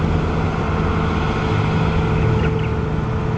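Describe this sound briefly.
Hitachi crawler excavator's diesel engine running steadily as the boom and bucket work.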